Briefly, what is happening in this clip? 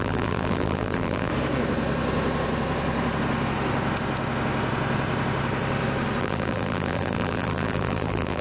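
Cummins 6BT turbo diesel of a Bluebird TC2000 bus idling steadily, heard from inside the cab. It has just been started after sitting unstarted all winter and is idling while the air brake pressure builds.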